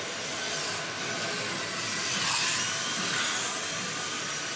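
Slot cars running on a large banked track: the steady whine of their small electric motors and pickup braids on the rails, with one car passing close about halfway through, its whine swelling and then fading.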